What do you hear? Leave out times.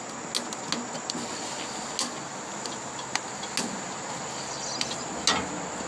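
Long metal tongs clicking against the grill grates and each other while turning bell peppers on a gas grill, about ten sharp separate clicks, over a faint steady high-pitched hiss.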